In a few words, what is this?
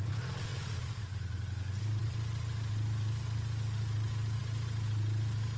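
motorcycle engine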